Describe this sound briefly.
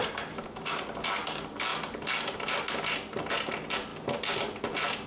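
Screwdriver turning screws out of an espresso machine's plastic housing.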